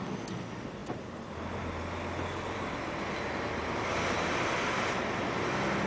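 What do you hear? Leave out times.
Road and engine noise from a moving vehicle, with a low engine hum and several swells of louder noise as a line of oncoming trucks passes close by.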